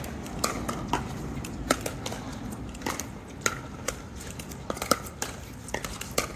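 Pickleball paddles hitting the hard plastic ball in rallies: sharp, irregular pocks about one or two a second, some louder and nearer than others, over a steady low rumble.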